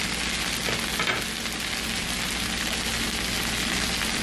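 Frying pan of spinach, red onion and breaded veggie chicken patties sizzling steadily, with small crackles, as the spinach cooks down.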